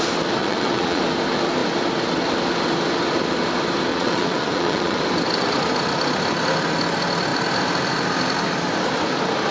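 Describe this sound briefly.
Inside a 1998 Nova RTS city bus: the Detroit Diesel Series 50 four-cylinder diesel engine running steadily, under the constant rush of the bus's air conditioning.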